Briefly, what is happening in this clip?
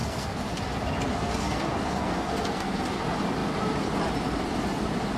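Stockholms Spårvägar A31 'Mustang' tram no. 333 moving off and passing close by, its motors humming and its wheels clicking on the rails, growing louder as it nears.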